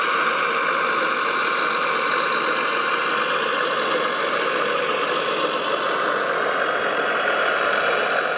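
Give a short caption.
Radio-controlled scale Volvo A45G articulated dump truck running with a steady engine sound as it works through gravel.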